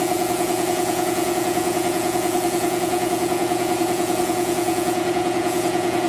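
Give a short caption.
An air compressor running with a steady, pulsing hum, under the hiss of a paint spray gun spraying fire-red paint.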